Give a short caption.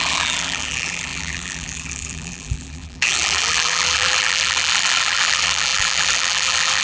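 Angle grinder notching a sheet of cement board (Hardie board): the motor runs with a steady high whine and a grinding hiss.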